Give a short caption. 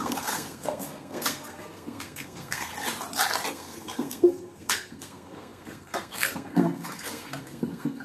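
Hurried eating of pani puri: the crisp puris crunching and the spiced water slurped, with irregular chewing and mouth noises and scattered sharp crackles.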